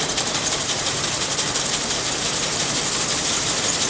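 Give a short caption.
Claas combine running with its F535 MaxFlex 35-foot flex header.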